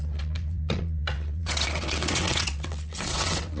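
A deck of tarot cards being shuffled by hand: two short taps, then a rapid flutter of cards lasting about a second, and a second shorter flutter near the end.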